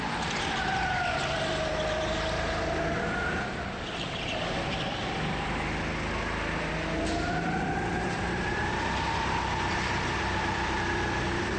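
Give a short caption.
Sodi 270 cc four-stroke kart engine heard onboard at racing pace.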